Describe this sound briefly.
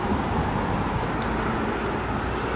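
A few faint sharp clicks.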